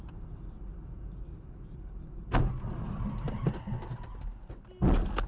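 Car driving with steady engine and road noise heard from inside the cabin, broken by a sudden loud bang about two seconds in, some smaller knocks and rattles after it, and a quick cluster of loud knocks near the end.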